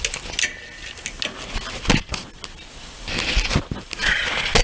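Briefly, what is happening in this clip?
Camera handling noise and movement: irregular knocks, clicks, scrapes and rustling as a person shifts about and handles the camera, with a few sharper thumps.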